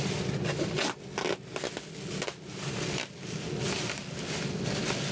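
Foil bubble-insulation liner bag being pulled open and crumpled by hand: continuous crinkling and rustling with sharp crackles, the loudest between about one and two and a half seconds in, over a steady low hum.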